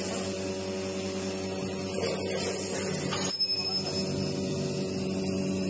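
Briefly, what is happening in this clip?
Vertical form-fill-seal rice vacuum packing machine running: a steady electric hum, broken by a few short clicks and knocks of its mechanism.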